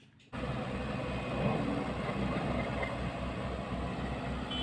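Diesel engine of a Sakai SV525TF single-drum road roller running steadily with a low, even throb. The sound cuts in abruptly about half a second in.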